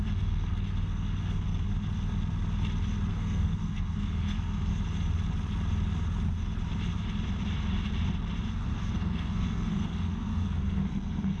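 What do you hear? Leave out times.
Steady low engine drone with road and wind noise, heard on board a vehicle cruising at highway speed.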